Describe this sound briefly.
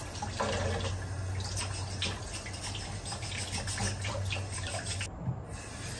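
Kitchen tap running into a stainless steel sink as a glass cup is rinsed under it.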